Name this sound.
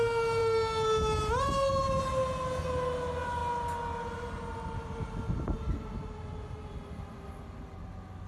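fire engine siren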